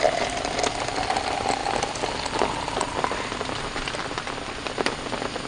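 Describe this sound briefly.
Steady rain falling.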